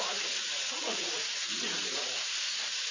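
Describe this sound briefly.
Thin slices of raw beef brisket (chadolbaegi) sizzling on a hot grill plate over charcoal: a steady, even hiss, with a murmur of voices underneath.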